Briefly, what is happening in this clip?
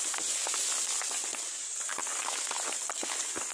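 Heavy rain pattering on foliage: a dense, uneven spatter of drop clicks over a steady high hiss.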